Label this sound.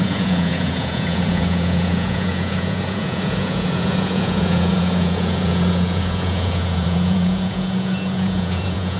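combine harvester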